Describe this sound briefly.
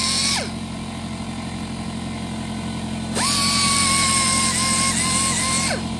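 Small pneumatic rotary grinder (air sander) whining at high speed with a hiss of exhaust air as it sands down hardened body filler on an alloy wheel's spokes.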